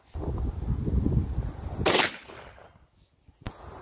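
A single rifle shot about two seconds in from a budget AR-15 firing .223 steel-case Tula ammunition, with a short echo after it. It is preceded by a low rumbling noise, and a faint click follows later.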